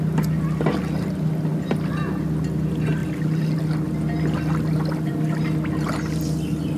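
Shallow seawater trickling and lapping quietly around wading legs and rocks, with many small ticks and a steady low hum under it. A single sharp click about half a second in.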